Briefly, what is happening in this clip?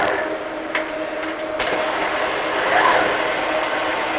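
Circuit-board singulation machine running with a steady hum.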